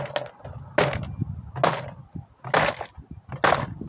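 Sledgehammer blows on a plastic toy truck inside a plastic trash can: five sharp whacks about a second apart, each with a short ring.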